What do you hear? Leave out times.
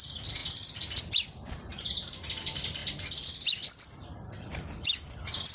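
Crimson sunbird (sepah raja) singing: a stream of high, sharp chirps and rapid trills.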